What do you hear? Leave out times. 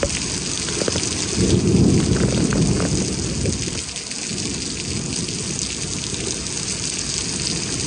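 Heavy rain pouring steadily in a thunderstorm.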